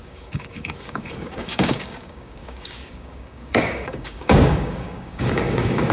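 A few light knocks, then two heavy thunks of car doors being shut, under a second apart, the second the loudest. A steady noise with a low hum sets in near the end.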